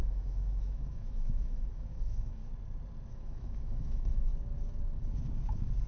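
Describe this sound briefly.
Lada Vesta driving, heard from inside the cabin: a steady low rumble of engine and road.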